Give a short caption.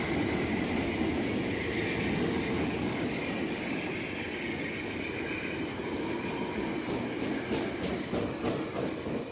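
A VIA Rail passenger train of stainless-steel cars rolling past: a loud, steady rumble of wheels on the rails.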